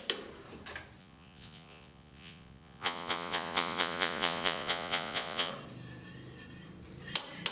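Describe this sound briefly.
Hand hammer striking a steel chisel, chipping at concrete and tile with ringing metallic blows.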